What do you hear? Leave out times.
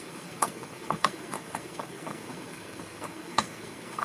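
A spoon knocking and scraping against a small clay dish while prawns are mixed with spices: scattered light clicks and taps at an uneven pace.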